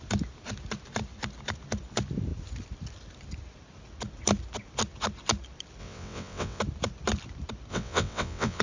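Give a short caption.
Machete blade shaving thin curls off a split stick of dry wood, making tinder for a fire.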